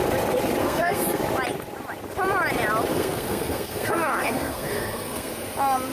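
Golf cart driving, a rough rumble of the moving cart and air buffeting the phone's microphone, easing off in the second half. Brief wordless vocal sounds from the girl come over it a few times.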